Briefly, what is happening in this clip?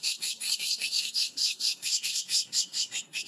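Javan myna nestling giving harsh, high-pitched begging calls in a rapid, nonstop stream, the hungry chick gaping for food.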